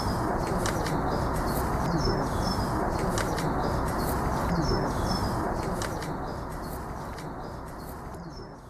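Garden ambience of birds chirping and cooing over a steady background hiss, fading out over the last few seconds.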